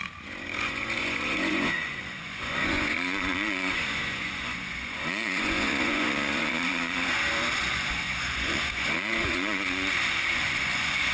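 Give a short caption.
Kawasaki KX250F's single-cylinder four-stroke engine revving up and falling off over and over as the bike is ridden hard, the pitch climbing and dropping through the gears.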